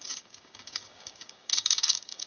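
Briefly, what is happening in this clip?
Kar98k rifle's steel trigger guard and magazine assembly being fitted into its wooden stock by hand.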